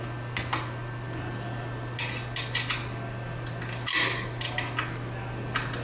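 Small metal clicks and clinks from hands fitting and fastening a tamp pad onto a label applicator's tamp head, with one louder metallic clack about four seconds in, over a steady low hum.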